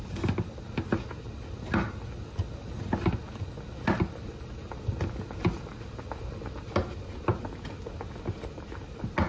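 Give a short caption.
Knife knocking on a wooden cutting board while slicing a block of tofu.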